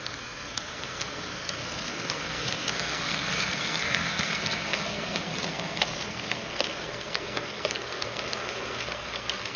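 Model freight train rolling past on its track: a steady rushing hiss of the running train scattered with irregular sharp clicks from the wheels on the rails, loudest around three and a half to four and a half seconds in as the locomotives go by, then the piggyback flatcars clicking past.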